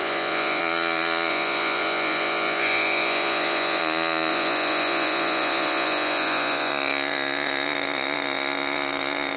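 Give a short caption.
K&B .61 two-stroke glow-fuel model airplane engine catching at once on an electric starter, revving up and running at high speed with a steady note.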